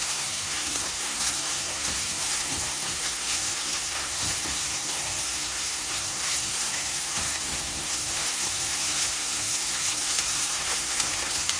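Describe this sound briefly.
Chopped peppers, onion, meat and tomato paste sizzling steadily in a nonstick frying pan, with light scrapes of a silicone spatula stirring them. This is the paste being sautéed until its raw smell cooks off.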